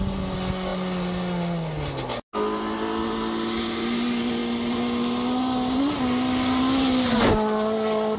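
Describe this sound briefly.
Rally car engines at high revs on a gravel stage. The first car's note falls away as it drives off.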